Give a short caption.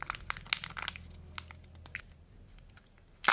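Candy wrappers being torn open and crinkled by hand, in irregular bursts of crackling and sharp snaps with quieter gaps between.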